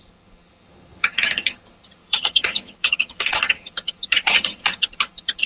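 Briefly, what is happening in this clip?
Typing on a computer keyboard.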